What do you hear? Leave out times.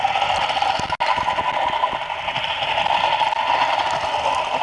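Muffled underwater water noise through a waterproof camera housing.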